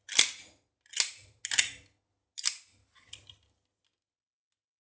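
Battle Phoenix B-daman toy marble launcher firing marbles from its magazine: five sharp snaps of the trigger, less than a second apart, stopping after about three and a half seconds.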